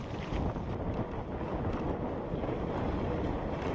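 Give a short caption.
Wind noise on a bike-mounted camera microphone over the rumble and rattle of a mountain bike riding fast down a loose gravel and dirt track.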